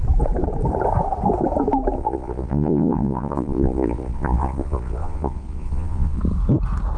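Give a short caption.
Underwater sound picked up by a GoPro in its waterproof housing: a muffled low rumble of water moving around the housing, with gurgling and bubbling as the swimmer moves.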